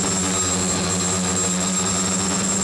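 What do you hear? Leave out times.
Muffled hum of a quadcopter's four Turnigy D2830 1000KV brushless motors and propellers in flight, heard from the onboard camera. The pitch shifts a little now and then as throttle changes, with a thin steady high whine over it.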